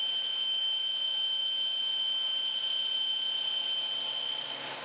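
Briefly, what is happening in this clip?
A 40 mm drill on a CNC drilling machine cutting a steel tubesheet at 1925 rpm with flood coolant: a steady hiss of spraying coolant and cutting.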